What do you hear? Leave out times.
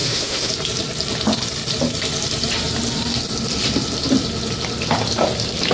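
Sliced hot dogs sizzling steadily as they fry in hot oil in a non-stick pan. A few sharp clicks and knocks of a metal spatula against the pan come through.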